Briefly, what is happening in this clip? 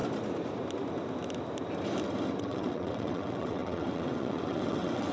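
Steady running noise inside a moving city bus: engine and tyre rumble, with faint clicks and rattles scattered through it.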